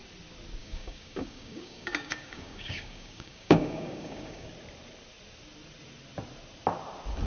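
A few sharp knocks echo around an indoor real tennis court. The loudest comes about three and a half seconds in and rings on with a long echoing decay.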